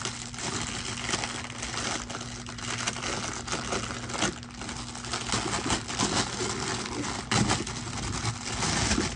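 Thin clear plastic bag crinkling and crackling as it is worked off a stack of plastic food storage containers, with a few sharper snaps along the way.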